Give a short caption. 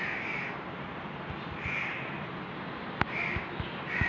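Crows cawing, about five separate caws, with two sharp clicks between them.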